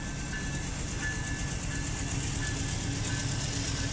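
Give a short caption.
Diesel freight locomotives passing close by under power: a steady, loud low engine rumble mixed with the noise of wheels on rail.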